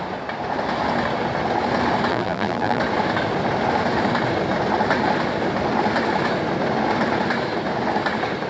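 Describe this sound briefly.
Italian E403 electric locomotive hauling an Intercity train sounds its horn: one blast.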